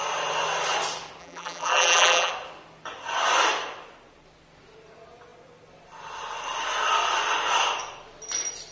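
Long strips slid and rubbed by hand across a polished granite slab, making four scraping passes, the last one longer, then a short knock near the end.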